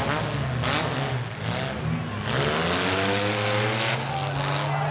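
Six-cylinder demolition derby car engines revving hard, their pitch rising and falling, with a louder surge of engine noise from about two and a half seconds in.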